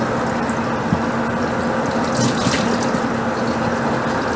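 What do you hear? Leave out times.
Water from a kitchen tap running in four short bursts.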